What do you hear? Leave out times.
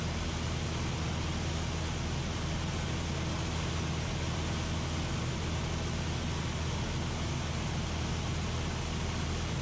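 Cessna 152's four-cylinder Lycoming O-235 engine and propeller in level cruise, a steady, unchanging drone heard from inside the cockpit.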